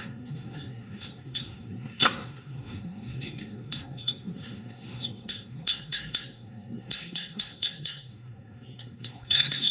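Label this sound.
engine parts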